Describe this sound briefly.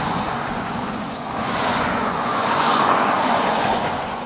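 A narrow-gauge steam train running past.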